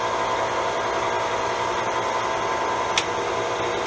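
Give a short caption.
A few faint ticks.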